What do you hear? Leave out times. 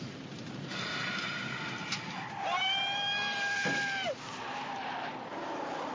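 Pickup truck driven fast, its engine and road noise running steadily.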